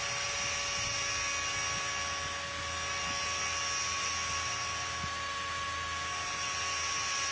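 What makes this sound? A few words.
rotary tool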